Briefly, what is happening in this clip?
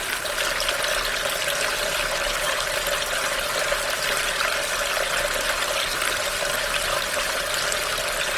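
Steady rain: an even hiss with many small drop ticks.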